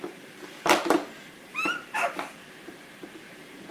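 A hard plastic bowl knocks sharply on a high-chair tray about a second in, followed around two seconds in by two short, high baby squeals that slide in pitch.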